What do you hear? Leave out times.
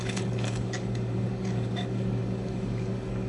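Light scattered clinks and taps of a utensil against a bowl as shredded chicken is scraped out into a slow cooker's crock, over a faint steady low hum.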